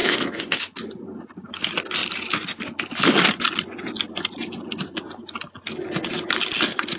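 Handling noise of a wrist strap being threaded through a plastic toy wrist changer: scattered plastic clicks, scrapes and rustles, with two louder scraping bursts about three and six and a half seconds in.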